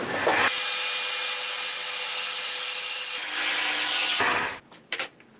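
Makita circular saw crosscutting a 19 mm pine board. It starts about half a second in, runs steadily for about four seconds and stops suddenly, with a couple of clicks before and after.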